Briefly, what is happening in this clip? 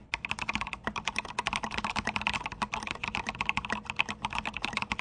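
Fast, continuous touch-typing on a custom PLA75 mechanical keyboard: lubed Tealio linear switches on a gasket-mounted FR4 plate in a PLA case, under SA-profile keycaps. It makes a dense stream of thonky and subdued keystrokes with spacebar presses mixed in and a few very short pauses.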